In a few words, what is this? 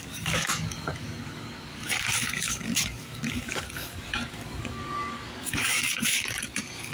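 litter bag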